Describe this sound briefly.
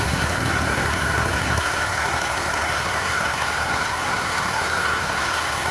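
BMW E46 330xd's straight-six diesel idling steadily, with a steady whine above the engine's even beat. The owner calls the noise a blender-like sound, a bit like a chain, and asks whether it comes from a belt tensioner pulley that seems to be moving.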